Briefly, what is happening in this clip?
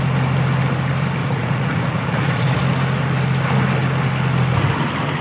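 Steady rushing of water running down a narrow canal channel.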